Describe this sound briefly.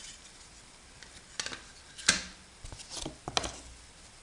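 Unboxing handling noise: a Kingston SSD and its paper leaflet handled with cloth-gloved hands. Soft rustling.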